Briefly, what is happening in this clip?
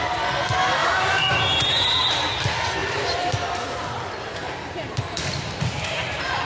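Volleyball game in an echoing gymnasium.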